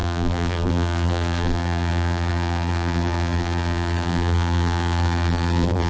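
Steady low vehicle hum, an engine and road drone, with a few faint knocks.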